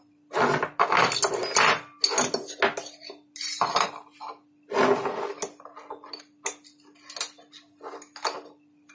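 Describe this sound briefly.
KJ Works M4 gas-blowback magazine being put back together by hand: its metal and plastic parts click, knock and scrape irregularly as the gas reservoir and follower assembly are slid into the shell.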